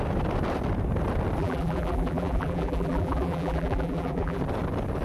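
Strong wind buffeting the microphone over the rush of rough water and waves breaking against a breakwater, a steady noise with a heavy low rumble.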